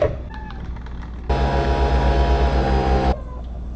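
A knock as a milk-frother jug is lifted, then, about one and a half seconds in, the motor of a Nespresso coffee appliance whirring loudly with a pulsing hum for about two seconds before cutting off suddenly.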